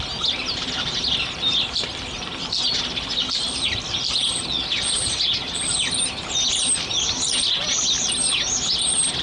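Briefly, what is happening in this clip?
A flock of house sparrows chirping busily and continuously.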